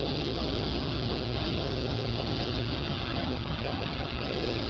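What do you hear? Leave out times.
Nine-cylinder, four-stroke Continental R975 C1 radial engine running on a test stand, its speed easing up and down gently several times.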